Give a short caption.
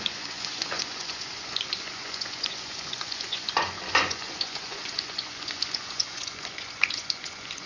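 Hot oil sizzling and crackling as handfuls of potato-and-onion besan batter deep-fry into pakoras.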